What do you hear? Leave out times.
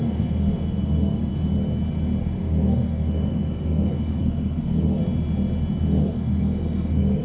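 ENC Eldorado Transit city bus heard from inside: a steady low engine rumble with several high, steady whining tones.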